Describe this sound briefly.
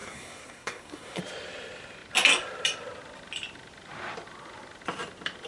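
A card mount being handled and pressed down over a watercolour painting: light rustles and scrapes of card on paper with a few sharp clicks.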